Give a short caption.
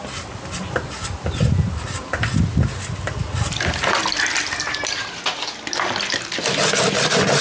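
Sweet potatoes being scrubbed by hand in a plastic bowl of water.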